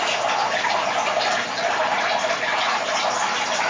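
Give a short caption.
Steady splashing and trickling of water from a running turtle-tank filter.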